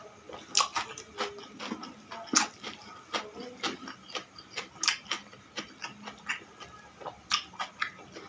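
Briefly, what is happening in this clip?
A person chewing a mouthful of food, raw cucumber among it, close to the microphone: irregular soft crunches and wet mouth clicks.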